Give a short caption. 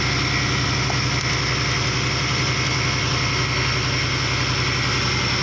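Fishing boat's engine running steadily with a low, even hum.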